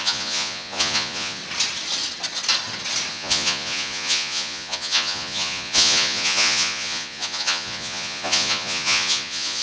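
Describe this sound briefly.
Automatic welded wire mesh machine running, resistance-welding the cross wires onto the mesh: a rapid, irregular run of metallic clanks and crackles over a steady hiss.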